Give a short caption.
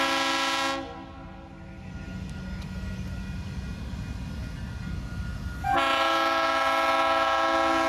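A BNSF B40-8W's Nathan RS-3L three-chime air horn sounding for a grade crossing.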